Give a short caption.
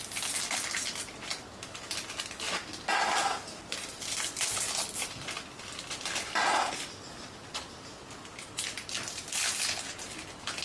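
Small plastic biscuit wrappers crinkling as they are torn open.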